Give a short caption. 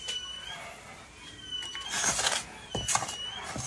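Flour, sugar, yeast and water being mixed by hand in a stainless steel bowl for mantou dough.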